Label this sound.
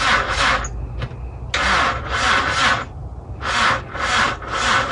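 hand tool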